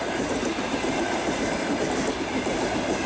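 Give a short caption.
Express passenger train hauled by a ChS2K electric locomotive passing close at speed.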